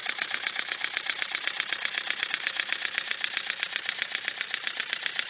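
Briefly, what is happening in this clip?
Model Comber rotary engine running on compressed air: a rapid, even chuffing of exhaust puffs over a steady hiss of escaping air.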